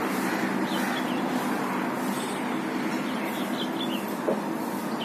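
Small birds chirping faintly and intermittently over a steady outdoor background hum. One brief sharp sound about four and a half seconds in is the loudest moment.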